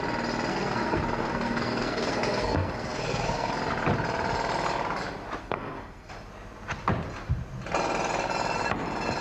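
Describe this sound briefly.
Steady hiss with a handful of sharp knocks as hands slap onto and grip the wooden rungs of a climbing training board.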